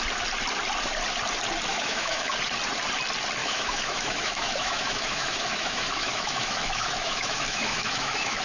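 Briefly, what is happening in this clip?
Shallow muddy water running and splashing steadily around hands and a fishing net.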